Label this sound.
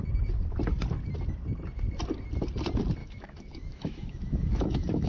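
kayak hull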